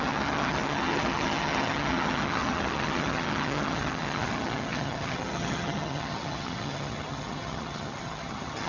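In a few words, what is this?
traffic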